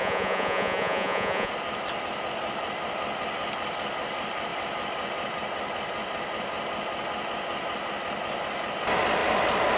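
Taiwan Railway R100-class diesel-electric locomotive idling steadily at a station platform.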